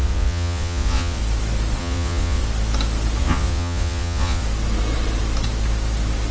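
Computer mouse clicking about five times, isolated sharp clicks spread over a few seconds, over a steady low hum.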